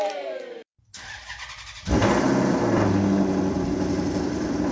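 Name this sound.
car engine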